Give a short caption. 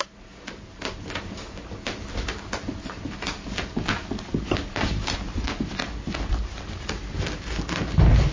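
A small puppy playing with a ball and toys on carpet.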